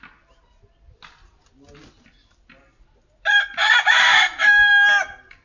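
A rooster crows once, loudly, about three and a half seconds in: a call of nearly two seconds ending on a long held note. Faint small clicks and knocks come before it.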